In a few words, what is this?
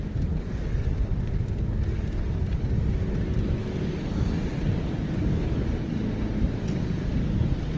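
truck engine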